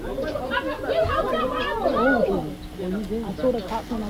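Several people's voices talking over one another, too jumbled to make out words.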